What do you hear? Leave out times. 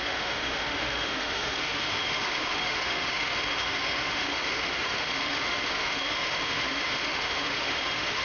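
Metal lathe starting up and running steadily with a high whine while the tool takes a turning pass on a hard steel shaft.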